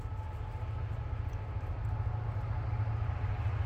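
A train passing at a distance: a steady low rumble with a faint steady ringing above it.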